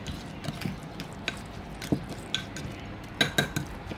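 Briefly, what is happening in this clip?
Metal spoon stirring and scraping a wet chilli-and-garlic seasoning in a small bowl, with irregular clinks against the bowl's rim and sides.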